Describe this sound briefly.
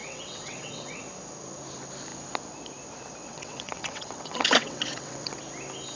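Outdoor ambience: a steady high-pitched insect drone, with a bird calling in quick runs of short falling notes several times.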